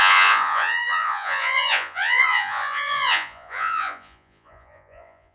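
Moluccan cockatoo screaming: one long, harsh scream, then a run of about four shorter screeches that die away about four seconds in.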